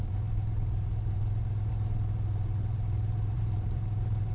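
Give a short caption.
Moto Guzzi V7 Special's 850 cc air-cooled transverse V-twin running at a steady, unchanging engine speed, with a deep low note and a fainter higher tone above it.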